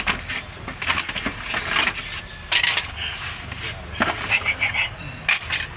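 Metallic clicks and clinks of a clutch release bearing and its spring clip being handled and fitted onto the release fork by hand, the sharpest about two and a half seconds in and again near the end.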